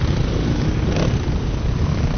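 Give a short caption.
Several off-road dirt bike engines running and revving close together, heard through a helmet-mounted camera's microphone.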